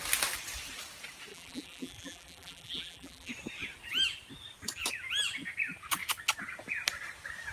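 Birds calling: a run of short, arching chirps mixed with sharp clicks, starting about two and a half seconds in, after a brief hiss of noise at the very start.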